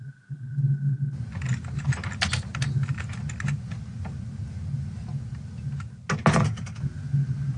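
Typing on a computer keyboard: scattered key clicks begin about a second in, and a quick, dense run of keystrokes follows near the end.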